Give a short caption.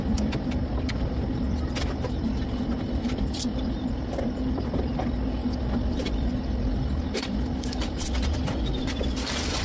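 Household objects being handled and put away on closet shelves: scattered clicks, taps and knocks as things are picked up and set down.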